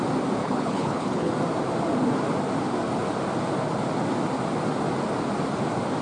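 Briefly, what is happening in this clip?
Steady, even rush of running water in an otter pool, unbroken throughout.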